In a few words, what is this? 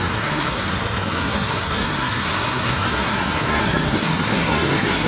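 freight train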